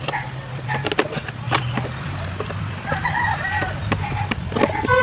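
Knife chopping chicken wings on a cutting board, a few sharp knocks, with backyard chickens calling in the background and one held crowing note near the end.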